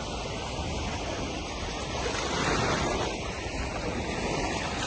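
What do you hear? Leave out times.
Small waves washing on a shallow beach, with wind buffeting the microphone.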